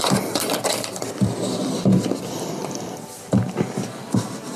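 Handling sounds of a laptop being lifted out of its cardboard box: a few light knocks and rustles of the packaging, the sharpest about two seconds in.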